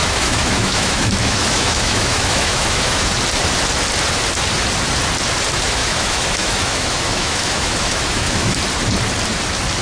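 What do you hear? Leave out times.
Steady heavy rain falling.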